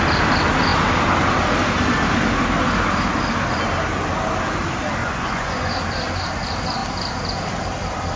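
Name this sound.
insect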